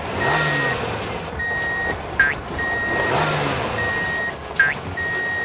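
Vehicle reversing alarm beeping: a steady high beep about once a second, five beeps in all. Beneath it a low vehicle rumble swells and falls twice.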